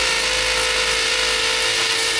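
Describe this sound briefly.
Power drill with a long masonry bit boring pilot holes into cinder block. It spins up and drills in two long loud runs.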